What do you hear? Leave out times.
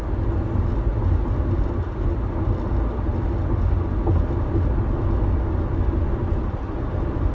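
Steady road and engine noise inside a moving car's cabin.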